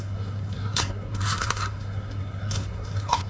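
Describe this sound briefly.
Close-miked eating.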